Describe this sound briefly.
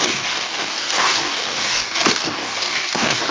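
Dragon boat crew paddling in unison.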